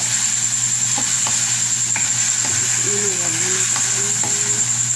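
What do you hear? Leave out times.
Chicken sizzling and frying in a pan while a wooden spatula stirs it, with scattered scrapes and knocks against the pan.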